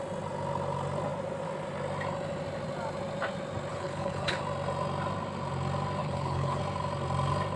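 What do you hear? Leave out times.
Diesel engines of a JCB backhoe loader and a Mahindra tractor running steadily at a low, even drone.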